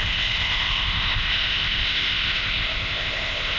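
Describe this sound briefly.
Wind rushing steadily over an action camera's microphone in paragliding flight: a low buffeting rumble under a constant hiss.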